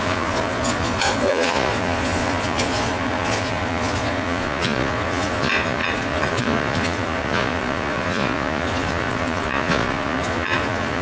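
Wooden chopsticks scraping and tapping against a nonstick frying pan as stir-fried potatoes and shimeji mushrooms are pushed out into a ceramic bowl: scattered clicks and knocks, with a louder clatter about a second in, over a low steady hum.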